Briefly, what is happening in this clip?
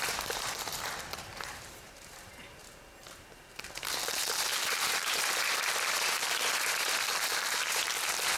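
Theatre audience and cast applauding.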